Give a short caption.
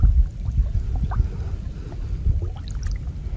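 Muddy creek water sloshing and trickling around a man wading chest-deep as he works a gill net by hand, with small splashes and drips throughout.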